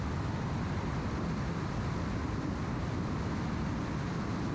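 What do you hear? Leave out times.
Loud, steady rush of wind over the microphone of a camera mounted on an aircraft in flight.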